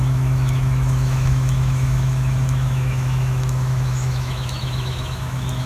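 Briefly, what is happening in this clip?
A steady low engine hum runs without a break. Several short, high bird trills come and go over it.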